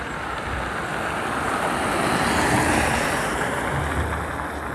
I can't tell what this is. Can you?
Sound effects > Vehicles
car sunny 03
engine, car, vehicle